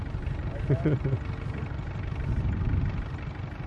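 Farm vehicle's engine idling, low and steady, with a short voice about a second in.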